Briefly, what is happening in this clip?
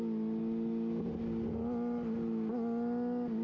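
2008 Yamaha R6 inline-four running through an Akrapovic full race exhaust under way.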